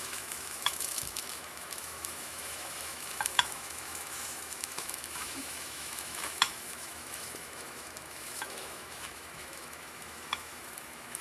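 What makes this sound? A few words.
frying pan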